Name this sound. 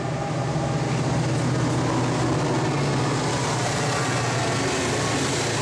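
freight train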